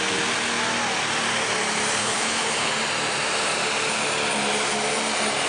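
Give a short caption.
Turbocharged diesel engine of a John Deere pro stock pulling tractor running flat out as it drags the weight sled.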